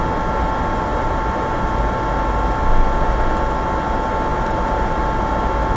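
Steady background hum and hiss of the recording, with a constant thin whine, and a brief soft swell about three seconds in.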